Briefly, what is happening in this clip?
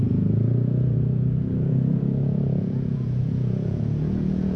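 Motorcycle engine running steadily at a low, even pitch.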